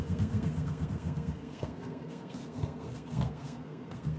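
Steady low rumble of a kerosene heater running, with a few faint soft ticks as white glue is squeezed from a plastic bottle onto cardboard.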